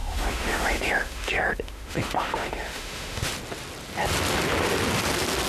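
Hushed whispering, growing louder and more continuous from about three and a half seconds in.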